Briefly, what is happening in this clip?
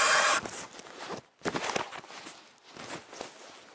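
Heimerdinger cordless drill driving a 130 mm Iceberg ice auger into the ice.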